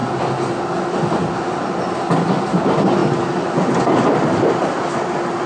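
Running noise inside a Tobu 50090-series train car as it rolls slowly into a station, with a few sharp clacks of the wheels over the track about two seconds in and again around four seconds in.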